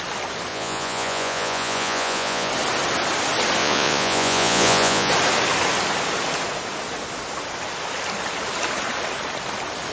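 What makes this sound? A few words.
water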